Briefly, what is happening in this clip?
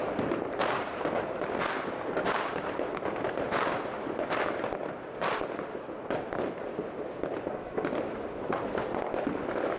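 Many fireworks going off all over a town: firecrackers and rockets banging in a continuous barrage.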